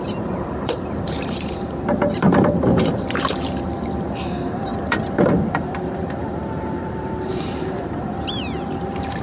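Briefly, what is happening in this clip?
Sharp knocks, clicks and splashes at a wooden fishing boat as a hooked fish is worked in on a hand line over the side.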